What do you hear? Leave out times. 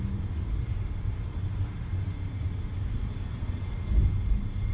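Iyotetsu streetcar running along street track, a steady low rumble of wheels and motor heard from inside the driver's cab.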